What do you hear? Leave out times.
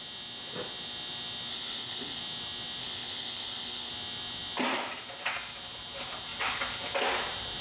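Metal hand tools and a socket clinking and knocking on a workbench: half a dozen sharp knocks spread out, over a steady high-pitched electrical whine.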